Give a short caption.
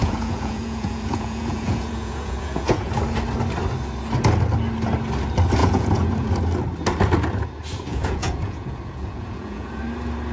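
Peterbilt 348 rear-load garbage truck with an EZ-Pack packer body running.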